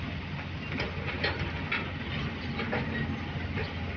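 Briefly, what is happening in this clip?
A Komatsu hydraulic excavator's diesel engine runs steadily at work beside a dump truck, with a few short metallic clanks.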